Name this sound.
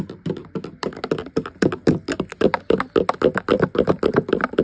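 spoon stirring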